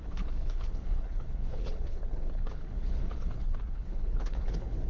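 Steady road and wind noise inside a moving vehicle's cabin, deep and heavy in the low end, with a few faint crisp crunches as apples are bitten and chewed.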